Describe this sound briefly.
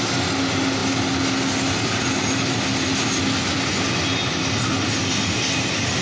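ÖBB Taurus electric locomotive hauling a freight train of tank containers past.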